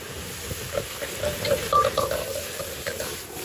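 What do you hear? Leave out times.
Vegetables sizzling in a steel wok while a metal spatula scrapes and clanks against the pan as they are stir-fried and tossed.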